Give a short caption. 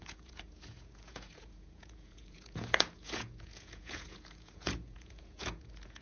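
Glossy slime squeezed, stretched and folded by hand, giving irregular sticky clicks and pops as it pulls apart and squishes, with quieter stretches between clusters.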